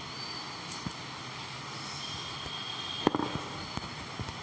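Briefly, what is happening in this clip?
Room sound of a hall: faint, indistinct voices and scattered clicks and crackles over a steady hiss.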